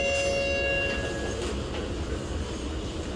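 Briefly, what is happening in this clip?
C751B metro train's onboard two-note chime.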